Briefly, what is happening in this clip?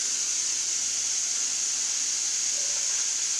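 Chopped onions, dried red chilies and curry leaves sizzling in hot oil in a pan on high flame, a steady frying hiss.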